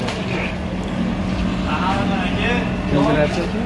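A steady low mechanical hum, with a voice speaking faintly in the background about halfway through.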